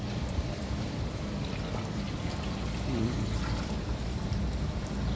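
Water pouring from a rubber hose into a partly filled stainless-steel tank, splashing steadily onto the water surface.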